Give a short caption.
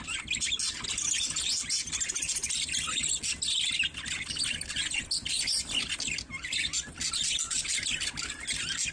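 A flock of budgerigars chattering and warbling, a dense run of high chirps.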